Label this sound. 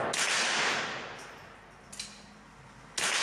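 rifle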